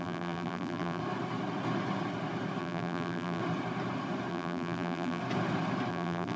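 Steady low mechanical drone, like a motor running, with a few faint light ticks over it.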